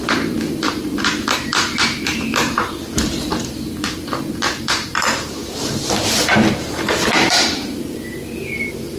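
Saw chain links clicking and rattling as a loose chain is worked around a chainsaw's clutch drum and bar: a string of small irregular clicks, with a few louder clatters about seven seconds in.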